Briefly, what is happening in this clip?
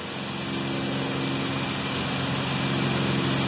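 Insects trilling.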